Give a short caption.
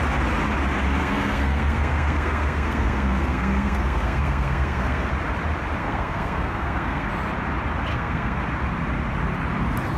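Traffic on a busy multi-lane city avenue: a steady roar of passing cars with low engine hum.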